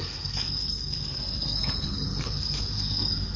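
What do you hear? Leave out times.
A cricket trilling steadily on one high note over a low background rumble.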